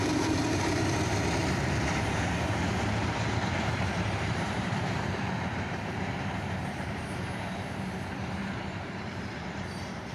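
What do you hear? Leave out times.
A BNSF double-stack intermodal freight train passing close by. The trailing GE diesel locomotives (ES44C4 and Dash 9-44CW units) are running as it opens.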